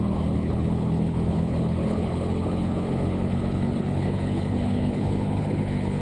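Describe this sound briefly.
Go-kart engine heard from the driver's seat while racing, its pitch rising and falling through the corners and straights.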